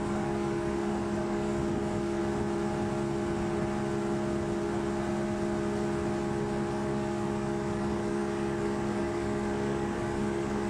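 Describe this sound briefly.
Speedboat engine running at a steady speed while towing, a constant drone over the rush of the churning wake.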